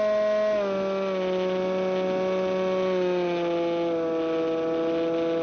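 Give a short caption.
Hawk Sky electric glider's motor and propeller whining, the pitch stepping down several times as the throttle is cut back on the landing approach.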